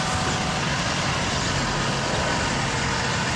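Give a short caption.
Bucket truck running steadily while its hydraulic aerial boom is lowered into the stowed position.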